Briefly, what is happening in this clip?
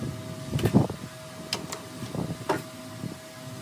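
Steady hum of shop machinery with a constant tone. Over it come several sharp clinks and knocks of metal tools and the aluminium part being handled at a metal lathe.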